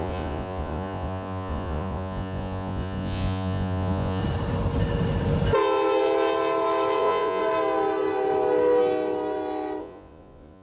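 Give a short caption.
Norfolk Southern diesel freight train approaching with a rumble that grows louder.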